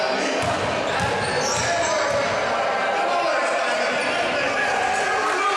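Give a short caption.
Basketball bouncing on a wooden gym floor during play, with players' voices, echoing in a large sports hall.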